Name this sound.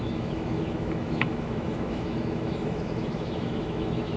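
mechanical calculator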